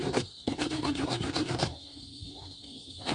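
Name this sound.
hand file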